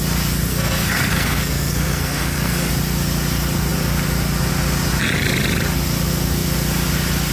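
A horse snorting, blowing a fluttering breath out through its nostrils once, briefly, about four and a half seconds in, after a fainter blow about half a second in.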